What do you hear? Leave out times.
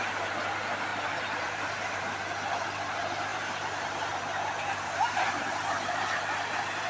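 Tractor-powered Malwa crop thresher running steadily while pigeon pea plants are fed into it: a constant low engine hum under a dense rushing noise of the stalks going through the threshing drum.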